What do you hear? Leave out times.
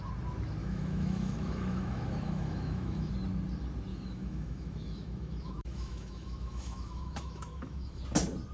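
Street ambience.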